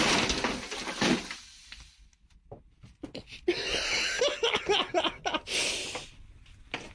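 A rock dropped from a height hits an old CRT television with a loud crash that dies away over about a second, then a second sharp knock; the thrower says he heard the air come out of the set as it deflated. A few seconds later come footsteps and rustling going down concrete steps.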